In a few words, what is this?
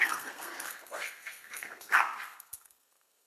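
dog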